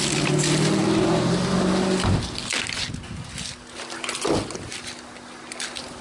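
A car door is slammed shut about two seconds in, with a second door slam about two seconds later. Before the first slam there is a low, wavering voice-like sound.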